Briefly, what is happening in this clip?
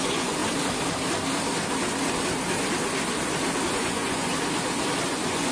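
Stone-crushing plant running: a jaw crusher with its heavy flywheels spinning, along with conveyor belts, in a loud, steady mechanical din.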